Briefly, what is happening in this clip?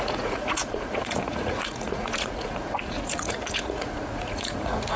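Close-up eating sounds of braised eggplant rice: wet chewing and mouth clicks.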